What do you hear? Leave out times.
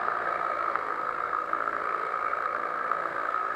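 Paramotor engine and propeller running steadily in flight.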